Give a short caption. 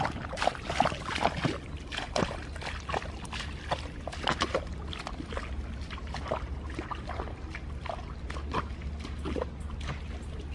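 Bare feet squelching and splashing through wet mud and shallow water in irregular steps, growing fainter as the walker moves away.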